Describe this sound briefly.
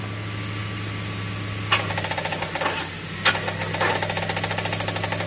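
An engine idling steadily at an even pitch.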